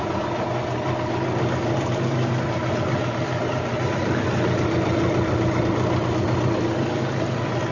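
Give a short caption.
A 15 hp two-stroke outboard motor running steadily in gear in a test barrel, its propeller churning the water.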